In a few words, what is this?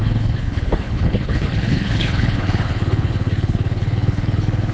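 vehicle engine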